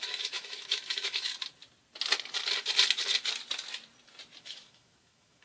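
Paper sachet of baking powder crinkling as it is shaken out over a stainless steel bowl of flour, in two bursts of rustling, the second louder.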